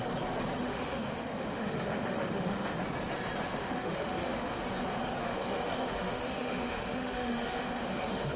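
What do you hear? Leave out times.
Freight train of open-top hopper cars rolling past close by at speed: a steady loud rumble of steel wheels on rail with rhythmic clickety-clack from the car trucks. A faint high wheel squeal rides over it.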